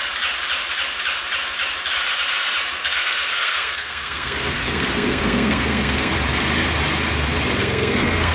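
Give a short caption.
A few knocks.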